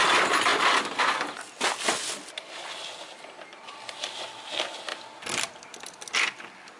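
A sliding-door latch flipped and the door slid open with a loud rattle lasting about two seconds, then a string of sharp clicks and knocks as a folding sawhorse is handled and a key turns in a deadbolt lock.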